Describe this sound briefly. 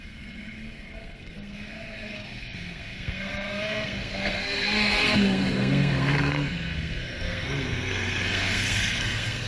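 Engines of off-road race buggies revving up and easing off over and over, with the pitch rising and falling and growing loud several times.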